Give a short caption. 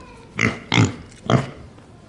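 Wild boar grunting while rooting.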